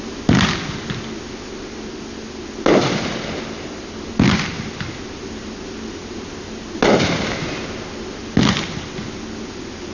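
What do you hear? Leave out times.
A 500-gram, 18-shot aerial fireworks cake firing.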